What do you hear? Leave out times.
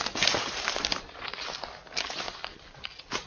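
Close crackling, snapping and rustling of moss and forest litter as hands pick winter chanterelles from the ground and handle them.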